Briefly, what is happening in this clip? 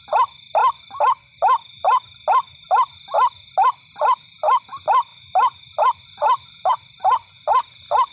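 White-breasted waterhen calling.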